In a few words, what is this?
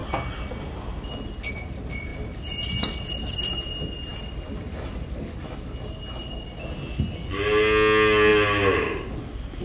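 cow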